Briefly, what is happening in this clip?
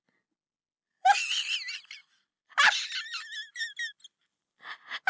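Repeated bouts of high-pitched, rapidly pulsed laughter-like vocal sounds, about eight of them. Each bout starts loud and trails off, with short silences between.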